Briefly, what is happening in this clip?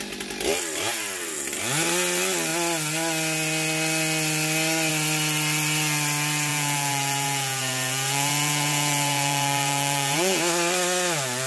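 Stihl MS 661 chainsaw cutting through a large oak trunk, running at high speed. Its pitch sags again and again as the chain is pressed into the cut.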